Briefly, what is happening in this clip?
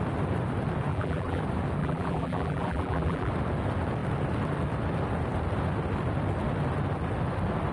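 Paramotor engine and propeller running steadily in flight, mixed with wind rushing over the microphone.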